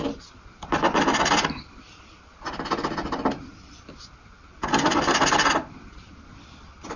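Scratch card's latex coating being scraped off with a small yellow plastic disc, in five short scratching strokes of under a second each, with pauses between them.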